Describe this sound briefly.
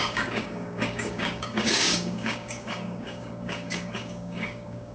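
Ramen noodles being slurped and eaten from a bowl, with irregular slurps and breaths throughout.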